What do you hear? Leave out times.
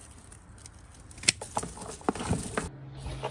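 Rustling and crackling of roots and bark debris against a plastic pot as a root-bound reed epidendrum orchid is worked free, with a few sharp clicks.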